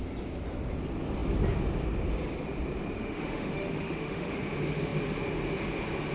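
Running noise of an 81-717/714 metro train, heard from inside the car: a dense, steady rumble, with a thin high steady whine coming in about two seconds in.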